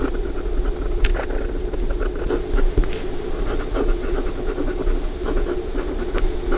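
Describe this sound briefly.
Lemon M1 fountain pen's long-blade nib writing on paper: many short, irregular scratching strokes with small ticks as words are written out by hand.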